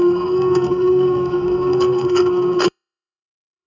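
Farm tractor engine running steadily with a constant drone while it pulls a seed drill. The sound cuts off suddenly about three-quarters of the way through, leaving silence.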